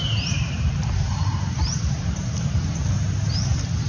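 A steady low rumble under a bird's short, high rising chirps, repeated about every second and a half, with one long falling whistle right at the start.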